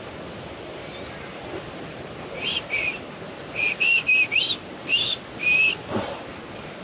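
Whistling: a run of short, clear whistled notes with quick little pitch slides, starting about two seconds in.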